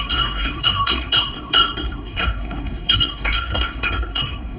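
A spoon stirring salt into water in a large glass jar to make brine, knocking against the glass with ringing clinks about two or three times a second. The clinks grow fainter and stop near the end.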